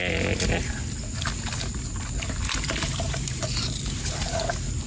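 A brief voice-like call at the start, then faint scattered rustles and ticks of a wire-mesh fish trap being handled and set down on leaf litter, over a low steady hum.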